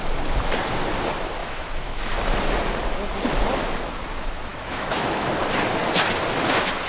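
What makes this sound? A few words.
sea waves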